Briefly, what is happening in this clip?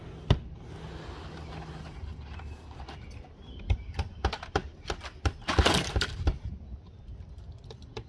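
Claw hammer driving nails through vinyl siding into the wood wall behind: quick runs of sharp blows, one nail after another.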